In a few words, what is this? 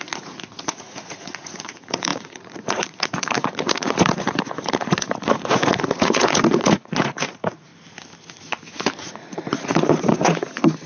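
plastic bag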